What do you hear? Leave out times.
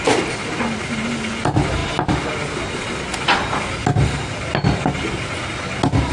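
Heavy butcher's cleaver chopping goat meat and rib bone on a wooden chopping block.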